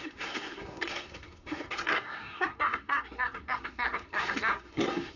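A woman laughing in short breathy bursts while her hands rummage through the packing fill in a cardboard box.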